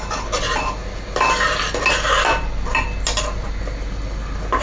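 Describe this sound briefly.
Metal spoon stirring whole spices into masala paste frying in an aluminium pot, with a light sizzle.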